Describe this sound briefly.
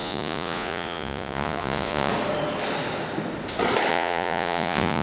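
Squash rally: the ball smacking off rackets and the court walls, with shoes squeaking on the wooden court floor.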